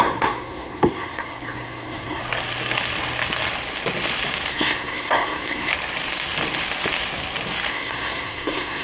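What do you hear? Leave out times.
Lion's mane mushroom crumble with onions and peppers sizzling in a stainless steel pan, with a fork now and then clinking and scraping against the pan as it is stirred.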